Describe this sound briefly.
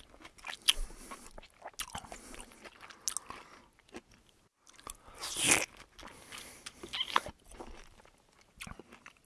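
Hamster crunching and chewing a mealworm: irregular crisp little bites and nibbles.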